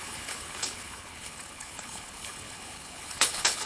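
Steady rolling noise of a bicycle being ridden along a paved footpath, with a low rumble and a few sharp rattles about three and a half seconds in.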